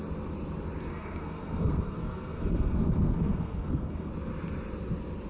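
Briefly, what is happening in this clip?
Combine harvester's diesel engine and threshing machinery running steadily while cutting chickpeas, a constant low drone with a steady hum.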